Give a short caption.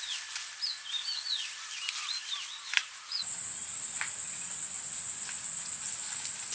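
Small birds chirping over a faint outdoor background, with scattered light clicks and taps.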